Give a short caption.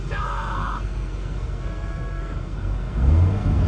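Car engines idling in a steady low rumble.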